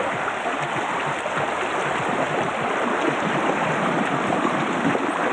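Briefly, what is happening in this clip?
Steady rush of a shallow river flowing over a stony bed.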